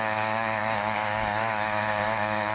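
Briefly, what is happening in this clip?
Small petrol engine of a mini weeder (rotary tiller) running at high speed under load while its tines churn dry soil.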